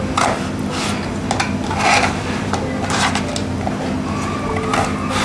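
Kitchen knife cutting through a peeled raw potato, several short slicing strokes at roughly one a second, over a steady low hum.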